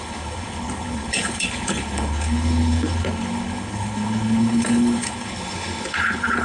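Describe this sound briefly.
Handmade wire coils and their small plastic connectors being set down and arranged on a tabletop: a scatter of light clicks and knocks.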